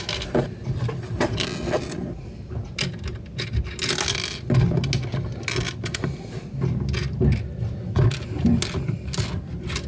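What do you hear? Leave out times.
Plastic Mega Bloks pieces clicking and tapping as a built playset is handled and its parts moved: light, irregular knocks and rattles.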